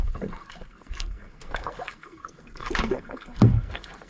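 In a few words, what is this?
canoe paddle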